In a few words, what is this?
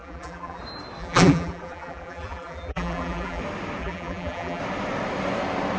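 truck tailgate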